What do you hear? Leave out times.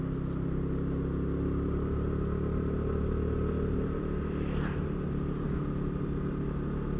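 Motorcycle engine running steadily while riding.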